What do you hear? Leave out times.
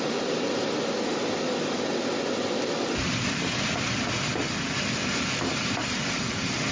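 Kitchen food-prep sounds over a steady background rush with a few faint clicks.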